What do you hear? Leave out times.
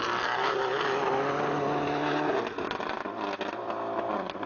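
Subaru Impreza rally car's turbocharged flat-four engine at full throttle as it passes close by on gravel and pulls away.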